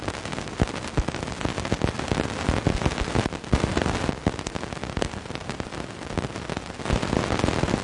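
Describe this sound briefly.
Cassini radio and plasma wave instrument data turned into sound: dense crackling and popping over a steady hiss as the spacecraft crosses Saturn's ring plane. Each pop is a tiny ring dust particle striking the spacecraft's antennas.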